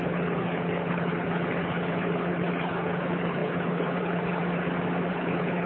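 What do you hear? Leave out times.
Car cabin noise while cruising on a highway: a steady low engine drone with even tyre and road noise, no change in speed.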